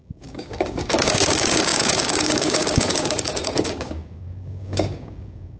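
Domestic sewing machine stitching a seam through net and cloth fabric: a fast, even run of ticking stitches for about three seconds, then it stops. A short faint sound follows about a second later.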